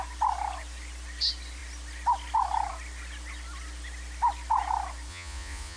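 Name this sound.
animal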